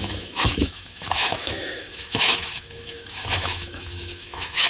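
Cardboard 1986 Topps baseball cards slid one at a time off a stack from hand to hand: faint, irregular flicks and rustles about every half second.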